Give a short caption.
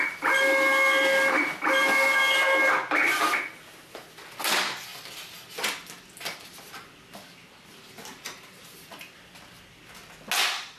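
Stima CMP thermal ticket printer feeding and printing ticket stock.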